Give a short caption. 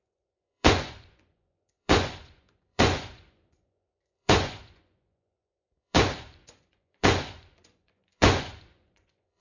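Lux Def Tec LDT15 AR-15 rifle in .223 Remington fired semi-automatically.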